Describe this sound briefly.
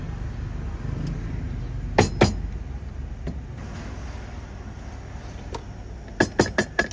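Metal espresso tools clicking and knocking as a shot is prepared by hand: portafilter, distribution tool and tamper against a wooden tamping stand, and a lever espresso press.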